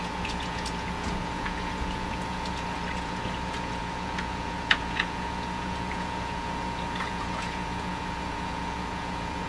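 Water trickling and splashing at an ice-fishing hole, with scattered light clicks and two sharp knocks close together about halfway through, over a steady hum.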